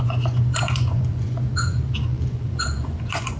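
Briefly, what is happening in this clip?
Small irregular clicks and taps of fingers handling the plastic housing, cables and grounding wire inside an opened syringe pump, over a steady low hum.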